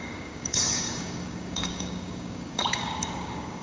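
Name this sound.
dripping tap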